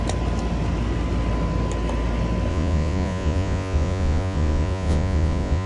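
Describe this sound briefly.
Goodman outdoor air-conditioner condensing unit running steadily.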